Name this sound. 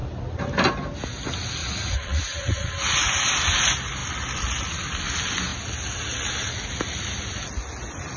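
sizzling meat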